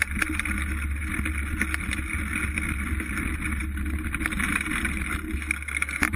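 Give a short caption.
Riding noise of a mountain bike on a dirt jump line.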